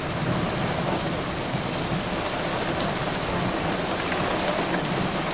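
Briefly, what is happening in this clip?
Heavy rain pouring steadily in a dense, even hiss.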